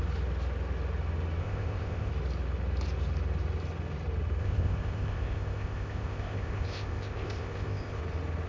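A LeeBoy 1000F asphalt paver's diesel engine running with a steady low hum. A few short scrapes of rakes and shovels on hot asphalt come about three seconds in and again near the end.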